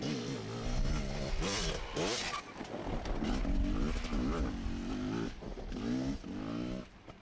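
Enduro dirt bike engines revving in repeated short throttle bursts, the pitch climbing and dropping again many times as the riders work the bikes over rough ground.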